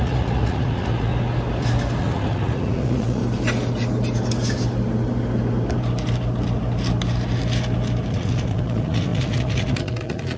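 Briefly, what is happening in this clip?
A pen scratching as a paper pattern is traced onto leather.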